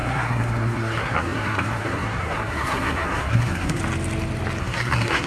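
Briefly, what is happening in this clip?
Pickup truck engine running as it tows a travel trailer away at low speed.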